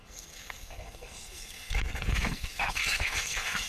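A ground fountain firework going off. A thin hiss starts first; about two seconds in it flares with a sudden loud burst and keeps spraying sparks with a steady crackling hiss.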